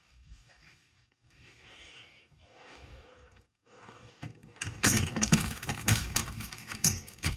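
A ring of keys jangling as a key is put into a fire alarm pull station's reset lock and worked, with a dense run of metallic clicks and rattles starting about four and a half seconds in.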